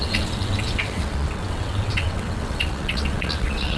Montreal: Parc Rene Levesque (Lachine) - Parc Rene Levesque (Lachine)
equipment used: Olympus LS-10 & OKM Binaurals
birds singing at Parc Rene Levesque on the Lachine Canal